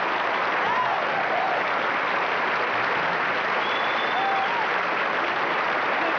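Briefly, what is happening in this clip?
Studio audience applauding and cheering steadily.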